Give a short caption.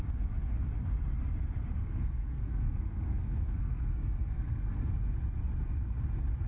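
Cabin noise of a 1998 Buick Riviera with the supercharged 3.8-litre V6 cruising at road speed: a loud, steady low rumble of road and engine noise that holds even throughout.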